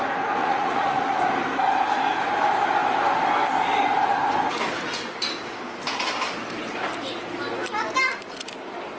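TriMet MAX light-rail car running with a steady whine over its rumble, which ends about five seconds in. It is followed by quieter open-air sound with brief voices.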